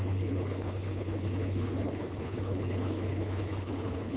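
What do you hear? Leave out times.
Alsthom diesel-electric locomotive no. 4415 running under heavy throttle as it accelerates rapid train 167 past.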